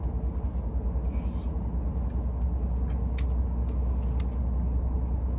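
Low, steady rumble of a car idling, heard inside the cabin. A few soft clicks and a brief rustle of eating a wrapped burrito come through over it.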